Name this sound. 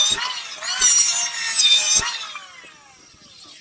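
electric planer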